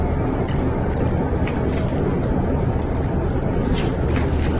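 A metal spoon spreading cooked ground beef over a corn tortilla on a ceramic plate: faint, scattered soft scrapes and light clicks.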